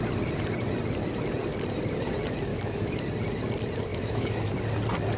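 Hemus Corvet LT 1000 spinning reel being cranked steadily to wind in a hooked fish, its light whir and faint ticks over a steady low rumble of wind and sea.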